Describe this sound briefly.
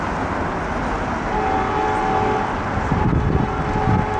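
Steady rumble of engines and traffic.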